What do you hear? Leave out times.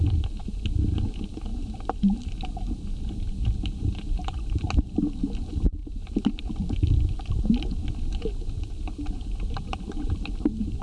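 Underwater reef ambience heard through a camera's waterproof housing: a steady, low, muffled rumble with many faint clicks and crackles scattered through it.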